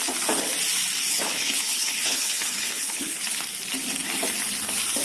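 Boiled potato pieces sizzling in hot ghee in a kadhai over a high gas flame, a steady frying hiss. A spatula scrapes and knocks against the pan several times as the potatoes are scooped out.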